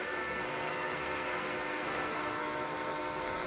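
Metal lathe running at a steady spindle speed: an even hum with several steady whining tones from its motor and drive.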